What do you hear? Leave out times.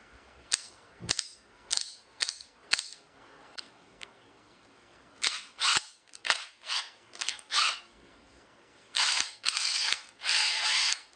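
Ratchet of a homemade rivet-nut tool made from a bicycle freewheel clicking in uneven runs as it is turned by hand.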